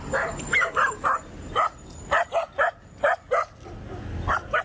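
Street puppies barking and yipping in a quick string of short, sharp barks, about a dozen over a few seconds.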